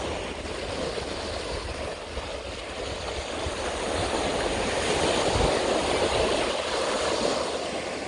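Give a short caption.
Ocean waves breaking and washing onto a beach.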